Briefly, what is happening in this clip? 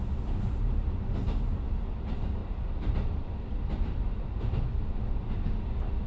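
JR Kyushu KiHa 125 diesel railcar running, heard from inside the car. Its Niigata Tekko DMF13HZ engine and the wheels on the rails make a steady low drone, with scattered clicks from the track.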